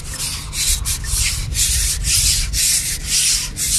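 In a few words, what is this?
rubbing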